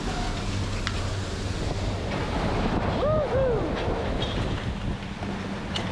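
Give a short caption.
Detachable chairlift terminal machinery (Doppelmayr CLD-260) running with a steady low hum, with a couple of brief whistling glides as the chair is carried out.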